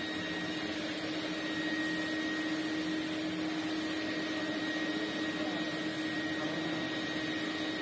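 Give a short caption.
Eureka Forbes Pro Vac WD 77 commercial wet-and-dry vacuum cleaner running steadily, a constant hum with a thin high whine over the rush of suction, as its floor wand is pushed across carpet.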